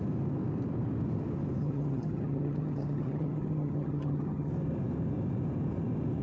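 Engines and rushing air of an airliner climbing just after takeoff, heard inside the passenger cabin as a steady low noise.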